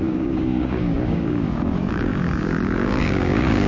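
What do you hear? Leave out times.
Yamaha YZ250F's four-stroke single-cylinder engine heard from on board while riding a motocross track, revving hard and dropping back again and again with throttle and gear changes.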